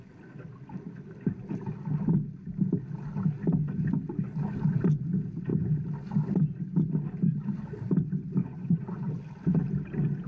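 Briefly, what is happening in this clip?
Choppy river water slapping and splashing against the side of a drifting boat: a steady low wash broken by frequent, irregular slaps.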